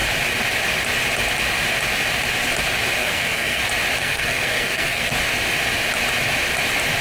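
Light, irregular ticks of a stylus tapping a tablet screen while numbers are handwritten, about a dozen, the loudest about a third of half a second in, over a faint steady hiss of microphone noise.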